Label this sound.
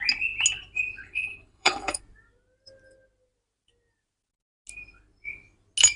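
gearbox gears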